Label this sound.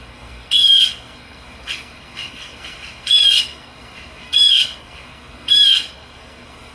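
blue jay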